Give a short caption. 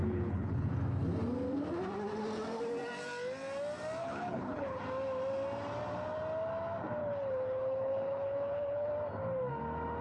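Lexus LFA's V10 accelerating hard, its pitch climbing steadily and dropping at three quick upshifts as it pulls away.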